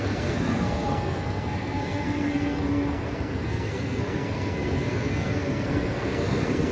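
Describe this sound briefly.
Two coupled Z 21500 (ZTER) regional electric multiple units running past.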